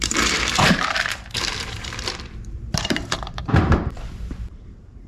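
Dry dog kibble rattling and pouring as it is scooped out of a food bin and tipped into a dog bowl. About three seconds in come a few sharp knocks and a heavier thud as the round wooden lid goes back onto the bin.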